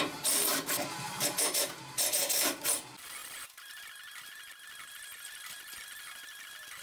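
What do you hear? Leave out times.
Cordless drill driving a Bosch step drill bit through 2 mm sheet metal, opening holes out for 10 mm studs.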